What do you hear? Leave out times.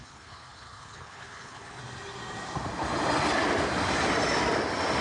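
Hull Trains Class 802 Paragon passenger train approaching and passing over a level crossing at speed: a rush of noise that grows steadily.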